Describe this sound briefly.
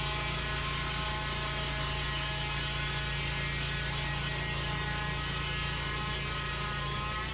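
Lucas swing-blade sawmill's petrol engine and circular saw running as the blade cuts along a blackbutt log.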